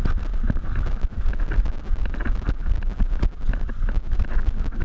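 Wind buffeting the microphone of a camera carried by a running runner, a heavy low rumble, with the knocks of footfalls and jostling gear a few times a second.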